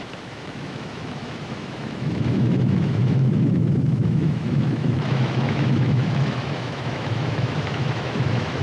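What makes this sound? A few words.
rumble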